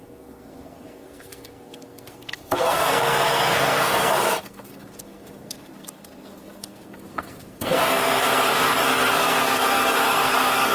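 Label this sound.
milling machine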